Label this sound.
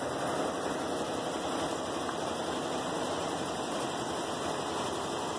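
machine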